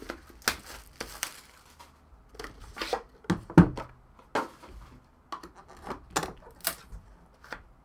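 Plastic shrink-wrap being torn and crinkled off a sealed trading-card box, with cardboard boxes handled in short scrapes and clicks, and a knock as a box is set down on the table about three and a half seconds in.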